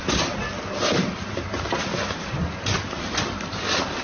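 A cat pawing and scuffing at a cardboard box, giving about four sharp taps, irregularly spaced, over a steady background hiss.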